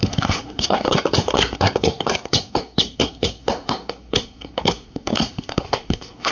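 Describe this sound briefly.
Fingertips and nails tapping on a plastic water bottle with water in it, giving a long run of sharp quick taps. Stretches of crinkling, squeezed plastic come between the taps.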